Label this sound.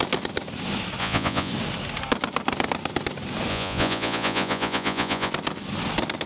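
machine gun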